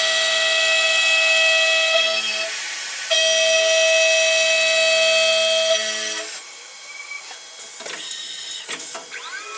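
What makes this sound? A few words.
face mill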